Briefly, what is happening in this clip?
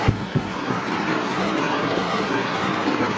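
Waterfall: a steady, loud rush of falling water.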